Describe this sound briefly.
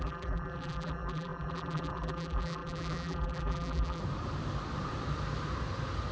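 Steady road and engine noise of a moving car heard inside the cabin: an even, low tyre-and-engine rumble.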